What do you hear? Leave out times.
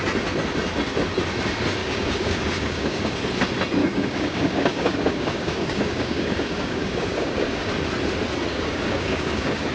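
Hopper cars of a Canadian Pacific coke train rolling past.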